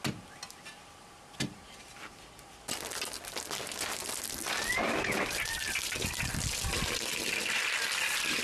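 Two sharp knocks, then from about three seconds in a garden hose running water into a freshly dug post hole: a steady splashing hiss that grows louder.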